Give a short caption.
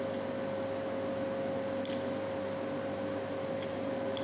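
A person chewing a mouthful of soft sandwich bread, with a few short wet mouth clicks, over a steady electrical hum.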